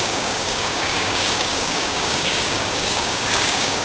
Krnjevo 900, Rijeka, rain in building corridor
Rain, building corridor @ Krnjevo 900 complex (of neo futuristic buildings:-)
recording setup: M/S (Sony stereo condenser via Sony MD @ 44100KHz 16Bit
18 November 2002, 20:40